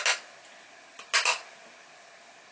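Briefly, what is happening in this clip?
Sharp plastic clicks and taps of a makeup brush against a blush compact as blush is picked up.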